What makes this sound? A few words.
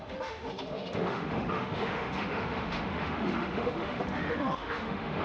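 dog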